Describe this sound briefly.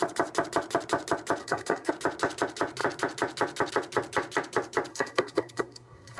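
Masakage Yuki 210 mm gyuto (white #2 carbon steel) dicing an onion on a wooden cutting board: a few slow single cuts.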